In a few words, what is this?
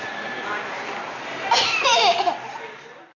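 child laughing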